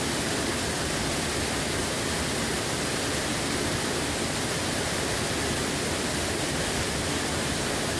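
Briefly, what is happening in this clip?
Waterfall plunging down a rock face into a plunge pool: a loud, steady, unbroken rush of falling water.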